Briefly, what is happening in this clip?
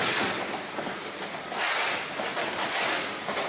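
Two people's feet shuffling and scuffing on foam gym mats, with the rustle and swish of sleeves and soft slaps of arm contact during Wing Chun chi sau sparring. The sounds come in irregular short bursts.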